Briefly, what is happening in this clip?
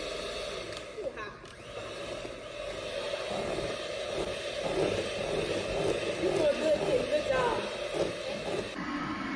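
Handheld electric mixer running steadily in a bowl of batter, with a few brief breaks.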